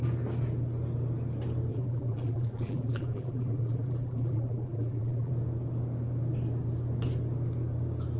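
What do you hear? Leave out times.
A person biting and chewing broasted chicken, with irregular crunches scattered throughout over a steady low hum.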